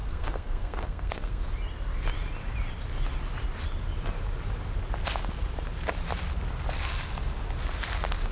slow walk through the nice garden landscape between Beermanstr. and Kieffholzstr., along a newly build strange sanctuary for lizards. never sen one here before though.
Sonic exploration of areas affected by the planned federal motorway A100, Berlin.
(SD702, DPA4060 binaural)
17 May 2013, 16:40